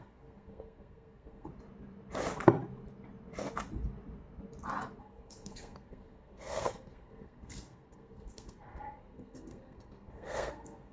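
Fingers peeling cracked shell off boiled balut eggs: a series of short crackling crunches, about six in all, the loudest about two seconds in. A faint steady hum lies underneath.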